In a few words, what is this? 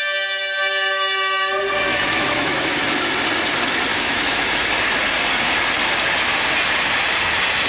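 train horn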